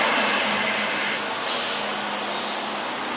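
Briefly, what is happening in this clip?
Tractor-trailer semi truck manoeuvring slowly at close range, its diesel engine running with a steady low hum.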